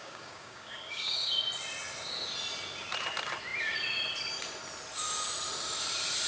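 Woodland birds calling and singing, with short high whistled notes at several different pitches. A few faint clicks can be heard. About five seconds in comes a louder, high, hissy call lasting a little over a second.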